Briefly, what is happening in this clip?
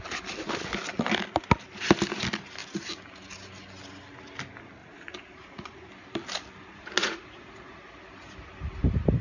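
Small plastic miniature toys being handled on a tabletop: scattered light clicks, taps and rustling.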